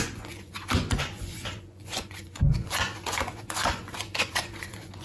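Playing cards being handled and moved between piles: a crisp card snap or tap every second or so, with one duller knock about two seconds in.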